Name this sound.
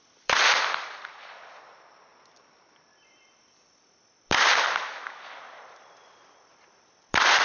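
gunshot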